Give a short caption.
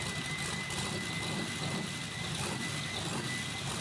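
Twin-turbo Fox-body Mustang engine running on its first start after the build.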